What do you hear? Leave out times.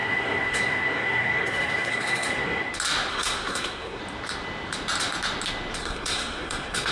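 Robotic woodpecker's striker tapping on a metal railing in rapid, irregular bursts of knocks, its rhythm driven by nearby wireless and phone signals.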